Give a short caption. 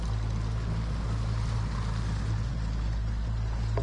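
A 300-horsepower outboard runs steadily at trolling speed, with a low even hum and water washing past the hull.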